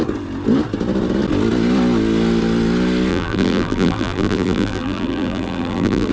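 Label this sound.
dirt bike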